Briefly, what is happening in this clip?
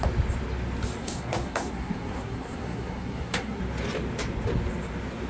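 Steady low room hum with a handful of light clicks and taps scattered through it, the sound of small objects being handled.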